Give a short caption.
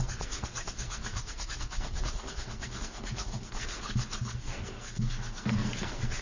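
Hands rubbing together close to a microphone.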